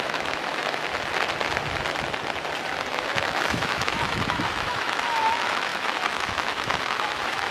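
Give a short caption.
Heavy rain falling on open water and vegetation: a dense, steady hiss of drops striking a flooded pond's surface.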